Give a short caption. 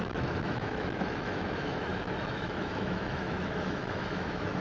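Car driving slowly over a rough, patched lane, heard from inside the cabin: a steady mix of engine and tyre noise.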